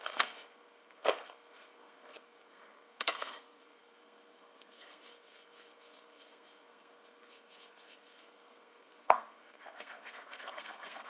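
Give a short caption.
Gloved hands rolling a rope of softened caramel back and forth on a silicone mat.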